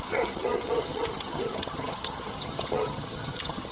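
Open wood fire crackling with scattered sharp pops, the loudest about three and a half seconds in, alongside a run of short, low, rising-and-falling sounds, several close together early and one more near 3 seconds.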